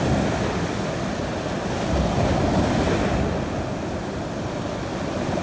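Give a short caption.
Ocean surf.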